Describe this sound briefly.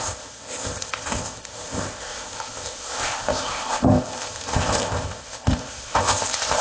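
A cardboard box and its packing being handled while an artificial Christmas tree is unboxed: irregular rustling, crinkling and scraping.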